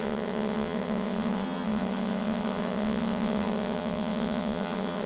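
National juicer-blender motor running at full speed, grinding fried onions with yogurt into a paste in its glass jar. A steady whine that drops in pitch and stops near the end as the motor is switched off.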